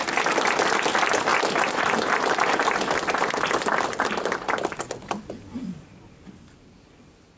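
Audience applauding, starting abruptly, holding steady for about five seconds and dying away about five seconds in.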